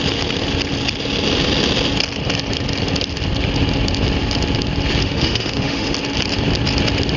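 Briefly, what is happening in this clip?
Bass boat's outboard motor running at speed, a steady hum under loud rushing wind and water noise.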